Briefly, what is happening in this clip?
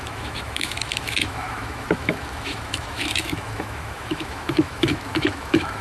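Long kitchen knife sawing into the wall of a raw pumpkin.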